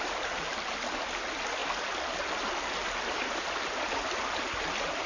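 Shallow stream running steadily over a rippled riffle. The water sound cuts off abruptly just before the end.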